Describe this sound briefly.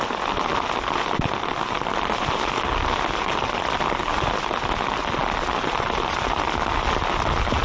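Steady rain falling, a dense patter of drops on wet ground and surfaces.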